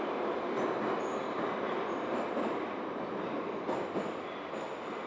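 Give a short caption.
Moscow Metro Ezh3 track-measuring car running through the tunnel, heard from inside the car: a steady rumble of wheels on rail with a held motor tone.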